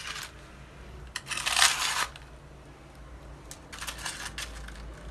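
Metal tongs handling crisp, freshly fried börek pastries on a plate, making three short crackly rustles. The loudest comes about two seconds in.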